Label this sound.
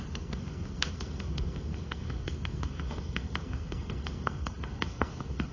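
petting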